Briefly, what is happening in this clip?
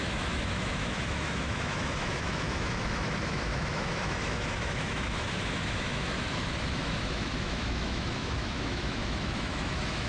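Shallow river water running over rocks and gravel, a steady rushing.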